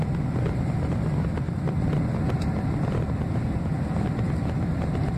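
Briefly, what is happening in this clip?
Steady cabin noise of a Boeing 767-300ER climbing out after takeoff: the low, even drone of its two General Electric CF6-80C2B6 turbofans mixed with the rush of air over the fuselage, heard from a window seat over the wing.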